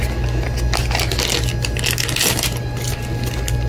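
Clear plastic bag of insulin syringes crinkling as it is handled and pulled out of its cardboard box, scattered crackles with a couple of sharper ones about one and two and a half seconds in.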